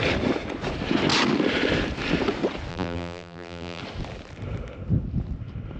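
Irregular crunching and scuffing in snow, busiest in the first three seconds with one sharp crunch just over a second in, then quieter, with wind noise on the microphone.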